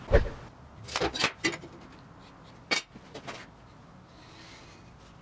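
Pieces of steel square tubing knocked and set down on a steel tabletop: two heavy knocks, then a quick cluster of ringing metallic clinks, and a sharp click about three seconds in.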